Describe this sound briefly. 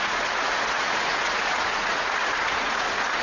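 Concert-hall audience applauding.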